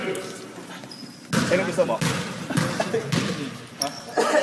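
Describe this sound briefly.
A basketball bounced on a hardwood gym floor: several sharp thuds.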